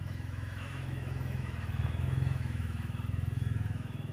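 GSE 009 cordless electric hair clipper running with a steady low hum, its blades cutting through beard stubble on the neck.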